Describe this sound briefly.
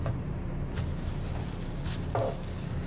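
Nylon spatula scraping across a nonstick electric griddle and sliding under pancakes to flip them, with sharp clicks and taps of the spatula on the griddle surface.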